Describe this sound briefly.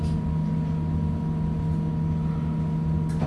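Steady electrical hum of a Metronom double-deck coach standing at a station, heard from inside.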